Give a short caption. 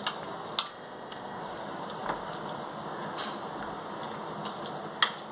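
Raw chicken pieces being stirred and squished through a thick yogurt marinade in a glass baking dish. A few sharp clicks sound against the glass, spread through the mixing, over a steady background hiss.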